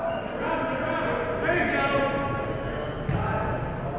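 Several voices shouting and calling out at once, coaches and spectators yelling to wrestlers on the mat, echoing in a large gym.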